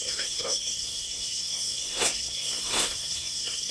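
Steady, faint high-pitched chirring of night insects such as crickets. Two brief, sharp sounds stand out, about two and three seconds in.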